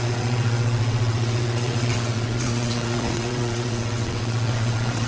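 Electric garage door opener running as the overhead door rises: a steady motor hum.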